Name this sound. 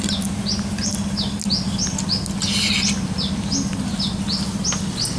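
bird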